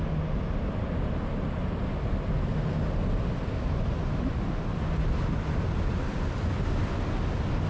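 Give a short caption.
Pacific surf washing and breaking on a rocky shore in a steady rush, with wind buffeting the microphone.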